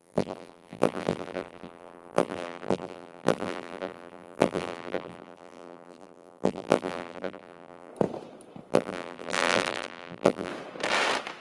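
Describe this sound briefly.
Klasek Fearful War 25-shot fireworks cake firing.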